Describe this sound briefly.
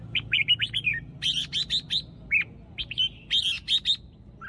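Red-whiskered bulbul singing.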